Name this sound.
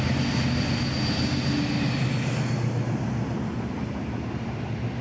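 freight train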